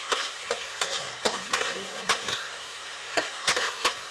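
A metal spatula clanks and scrapes against a metal wok as chopped aromatics are stir-fried in hot oil, over a steady sizzle. The clanks come irregularly, about eleven of them, with a short pause a little past the middle.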